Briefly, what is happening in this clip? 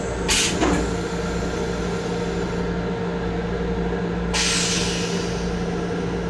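Steady hum of a rail car.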